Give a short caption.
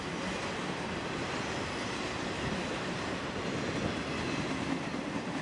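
Freight train of autorack cars rolling past: a steady rumble and rattle of steel wheels on the rails.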